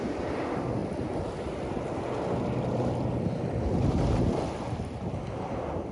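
Small waves lapping on a coral-gravel beach, under steady wind buffeting the microphone; a stronger gust of wind on the microphone about four seconds in is the loudest moment.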